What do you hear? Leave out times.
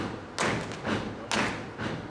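Beatboxing: vocal kick and snare strikes in an uneven, shifting rhythm.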